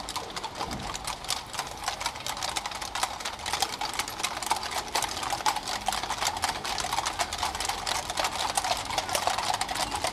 Greycoat Place - Military Horses
This is what I love about London. An impromptu recording as I was not expecting military horses being brought along Greycoat Place. For every mounted horse here were two or three unmounted horses and the traffic behind very much behaving itself!